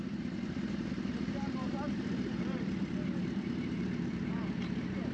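Inline-four superbike engines with full aftermarket exhausts idling steadily while warming up, the note settling down from a rev right at the start.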